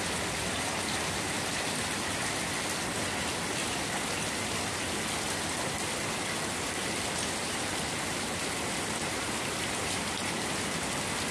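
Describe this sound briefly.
Heavy rain falling on a flooded paved yard, drops splashing into standing water in a steady hiss.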